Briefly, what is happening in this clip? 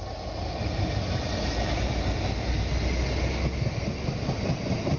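A diesel-hauled freight train passing close by: the noise builds quickly as it arrives.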